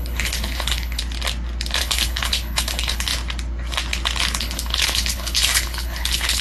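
Small plastic packet crinkling as it is handled and worked open with the fingers: a run of irregular crackles.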